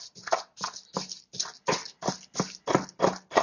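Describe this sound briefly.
Stone pestle grinding red onion, cilantro and crushed chiltepín chilies in a volcanic-rock molcajete, working them into a paste.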